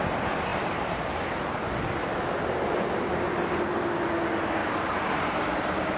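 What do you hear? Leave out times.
Steady interstate traffic noise: cars and trucks passing at highway speed.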